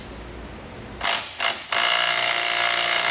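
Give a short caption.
Milwaukee cordless impact driver with a socket, tightening down a bolt.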